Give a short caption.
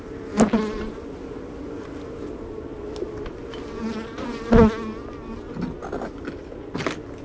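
Honeybees buzzing around their hive with a steady hum.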